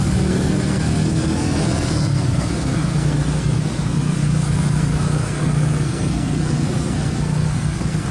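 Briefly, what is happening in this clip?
A steady low drone like a running engine, with a hum that holds for most of the stretch and eases a little later on.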